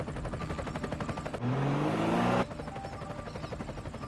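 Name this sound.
engine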